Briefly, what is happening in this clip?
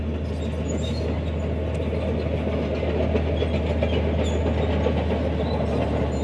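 Komatsu crawler bulldozer working, its diesel engine running steadily under a clatter of tracks.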